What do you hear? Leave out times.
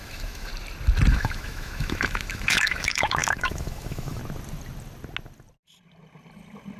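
Scuba breathing recorded underwater.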